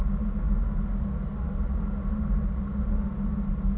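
Wind buffeting an action camera's microphone high in the air under a parasail: a steady low rumble with no other clear sound.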